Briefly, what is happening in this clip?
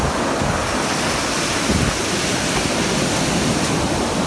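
Sea surf breaking and washing up a sandy beach in a steady rush, with wind rumbling on the microphone.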